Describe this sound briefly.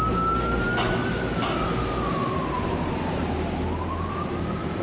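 Emergency vehicle siren wailing in slow rising-and-falling sweeps, about two full cycles, over street traffic.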